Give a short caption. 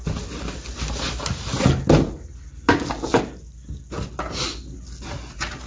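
Cardboard box and bubble-wrapped lanterns being handled: rustling and crinkling packaging with scattered knocks.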